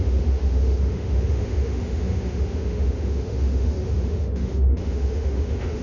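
Compressed-air spray gun hissing as it sprays quartz glass coating onto a car's paintwork, with a brief break in the hiss about four and a half seconds in, over a steady low rumble.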